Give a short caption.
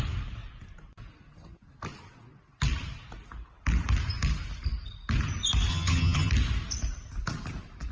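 Basketballs bouncing again and again on a hardwood gym floor during dribbling drills, with short high squeaks of sneakers on the court between the bounces.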